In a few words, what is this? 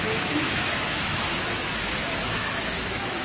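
street ambience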